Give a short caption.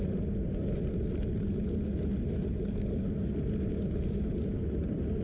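Steady low wind rumble on the microphone of a camera moving along a gravel trail at about 15 mph, with faint crackle from tyres rolling on the gravel.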